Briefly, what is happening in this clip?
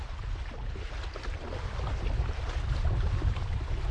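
Heavy wind rumble on the microphone over the splash and rush of river water around a racing paddle boat being paddled downriver, with scattered small splashes throughout.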